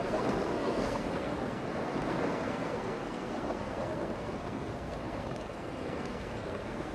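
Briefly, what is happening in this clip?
Wind blowing on the microphone over breaking surf in stormy weather.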